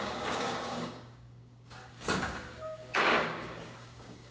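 Steel-framed platform deck of a ladder scaffold being lowered onto a concrete floor: scraping and rattling at first, a couple of knocks about two seconds in, then a loud metal clank with ringing just after three seconds as it comes down.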